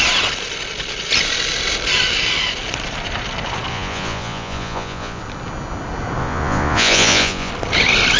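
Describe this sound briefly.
Radio-controlled truck's electric drive motor and gears whining, rising and falling in pitch as the truck speeds up and slows, heard close from a camera mounted on the truck, mixed with the rattle and crunch of its tyres over gravel and grass.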